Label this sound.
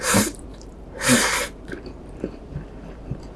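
eating noodles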